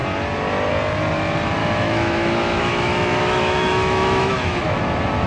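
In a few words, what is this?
car engine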